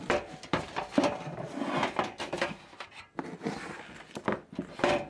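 Irregular clanks and scrapes as the sheet-metal base of a two-plate electric hob is turned over and handled, with the loudest knock near the end.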